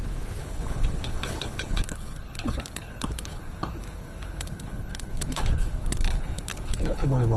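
An open wood fire crackling under a steel grill, with irregular sharp snaps and metallic clinks of cooking tongs against the grate. A voice is heard briefly near the end.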